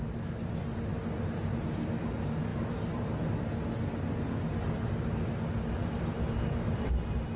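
Steady low hum inside a Seoul Subway Line 1 car standing at a station with its doors closed, with a short thump at the start and another shortly before the end.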